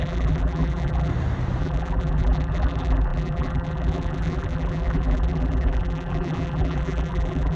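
Steady outdoor background rumble, low and even, like distant city traffic, with no distinct events.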